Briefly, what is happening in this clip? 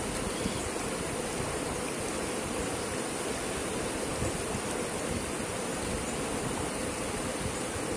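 Shallow river running over rocks and stones: a steady rippling of water.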